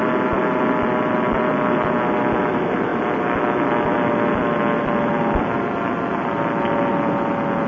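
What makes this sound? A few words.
paramotor engine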